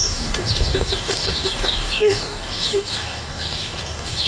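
Small birds chirping, with a run of short lower notes from about half a second in, the loudest near the middle.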